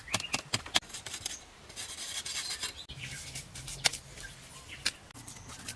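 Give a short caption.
Hands and tools scraping and rubbing on earth and wet clay, as clay is pressed by hand into a metal brick mould.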